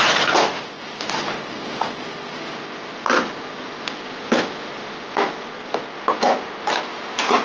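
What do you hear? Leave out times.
Fresh bamboo shoots peeled by hand: the sheaths snap and crack as they are broken off, in a run of sharp separate cracks.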